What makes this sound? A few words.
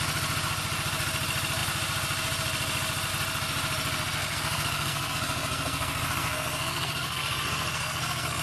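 small engine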